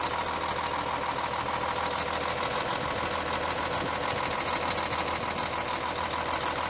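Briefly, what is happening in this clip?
Cummins ISM 10.8-litre inline-six turbo diesel of a 2003 Freightliner Columbia semi truck, idling steadily.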